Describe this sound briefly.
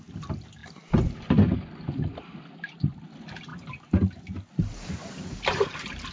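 Water splashing and sloshing in a boat's livewell as hands reach in and grab bass out of it, in irregular splashes with a few sharp knocks.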